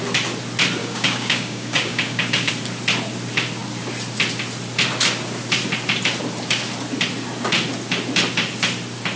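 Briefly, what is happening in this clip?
Chalk on a chalkboard: faint runs of quick taps and short scratchy strokes as words are written, with brief pauses between lines. A steady low hum runs beneath.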